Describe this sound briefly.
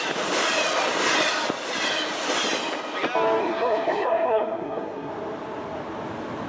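Intermodal freight train of container and trailer cars rolling past at close range, its wheels clacking over the rail joints in a steady repeating rhythm with a rushing undertone.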